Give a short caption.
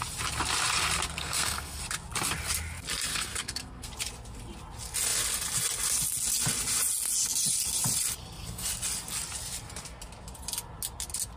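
Crinkling and tearing of food packaging handled by hand.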